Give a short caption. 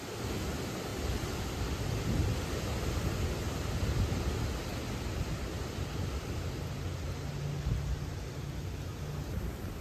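Hurricane wind and heavy rain: a steady, dense downpour with wind gusts rumbling on the microphone.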